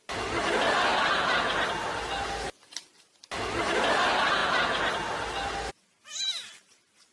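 Canned audience laughter, two loud bursts of about two and a half seconds each that cut in and out abruptly. Near the end, a kitten meows twice, briefly.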